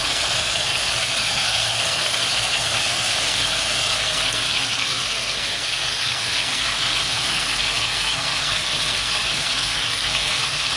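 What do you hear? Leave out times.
Steady sizzle of chicken pieces and mushrooms frying in a stainless steel pan over a gas flame.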